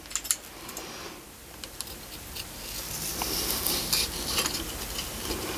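A metal knife working against a clay plate to lift a thin slip transfer off it: a few light clicks and taps at first, then a soft scraping that grows a little louder from about halfway through.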